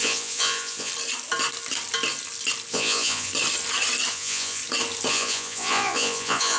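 Hot oil sizzling in a stainless steel pot as peanuts, gram dal, curry leaves and crushed garlic fry for a tempering. A steel spoon stirs and scrapes, clinking against the pot, which rings after the strikes. The stirring stops just before the end.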